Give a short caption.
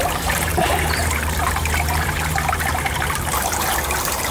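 Water trickling and dribbling off the tiers of a small cascade waterfall into a backyard fish pond, a steady splashing patter.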